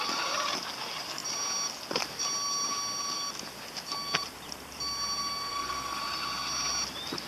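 Battery-powered RC monster truck's electric motor whining at a steady high pitch, cutting in and out in short spurts as the throttle is pressed and released. Two sharp ticks come in the middle.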